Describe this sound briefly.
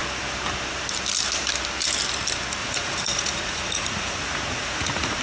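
Coloured pencils and a pencil case being handled.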